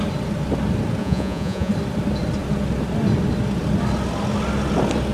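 Steady low engine drone with a constant hum from the berthed car ferry MV Sorrento's engines running.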